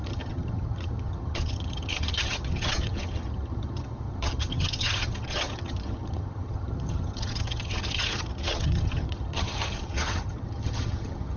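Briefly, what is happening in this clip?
2023-24 Panini Select basketball hobby packs having their foil wrappers torn open and crinkled.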